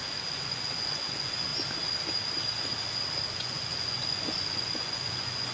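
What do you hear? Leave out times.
An insect trilling steadily on one high pitch, over a low background hum, with a few faint clicks and ticks of hands handling food and chewing.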